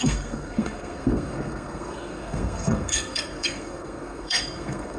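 A metal spoon clinking against the lemon-juice bowl and the rim of a steel pot, as lemon juice is spooned into hot milk to curdle it: one clink at the start, three quick clinks about three seconds in and one more a second and a half later.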